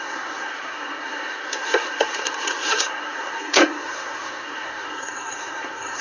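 Metal mailbox being opened and handled: a few light clicks, then a single sharp metallic clack of the lid a little after three and a half seconds in, against a steady outdoor background hiss. A thin high steady tone sounds faintly near the end.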